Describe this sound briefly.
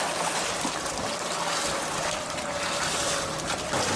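Jet ski engine running with water churning and wind buffeting the microphone.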